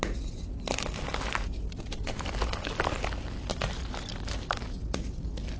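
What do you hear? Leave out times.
Soft blocks of plain white gym chalk being snapped and crumbled by hand into loose chalk powder: a string of irregular dry snaps and crunches with soft powdery crumbling between them.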